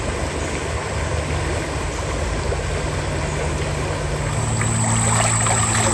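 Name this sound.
stream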